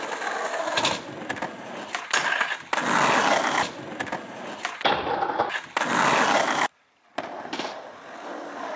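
Skateboard wheels rolling on concrete, with sharp clacks of the board popping and landing and loud scraping as it grinds along a metal handrail. The sound cuts out briefly about three-quarters through, then rolling resumes.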